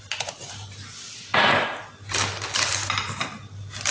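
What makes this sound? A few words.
spice containers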